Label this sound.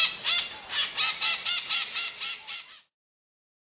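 bird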